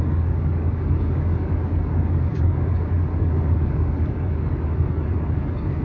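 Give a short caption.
Steady low rumble of a moving car, its tyre and engine noise heard from inside the cabin.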